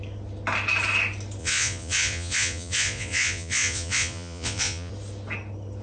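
Hand-twisted pepper mill grinding peppercorns over a pan in a run of short twists, about two a second, with a few fainter twists near the end.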